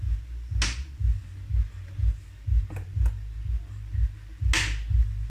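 Buttons on a Saeco Intelia espresso machine's control panel being pressed: two sharp clicks about four seconds apart, with two fainter clicks between them. Under them runs a low thudding about twice a second.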